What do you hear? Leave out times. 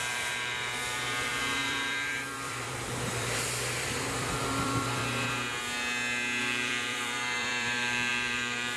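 Tormach 1100M CNC mill spindle and end mill cutting a circular pocket into a metal plate.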